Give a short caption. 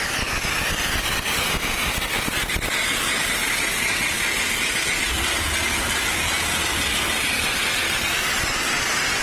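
Steam car-wash machine's wand jetting steam.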